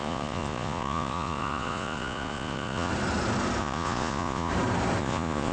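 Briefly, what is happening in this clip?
Emergency-vehicle siren wailing in three slow sweeps, each rising quickly and falling away slowly.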